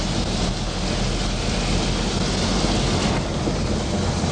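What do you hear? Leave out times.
Steady road noise inside a moving car: tyres running on the wet wood-plank road deck of the Oliver Bridge, with a low engine and drivetrain hum beneath a constant hiss.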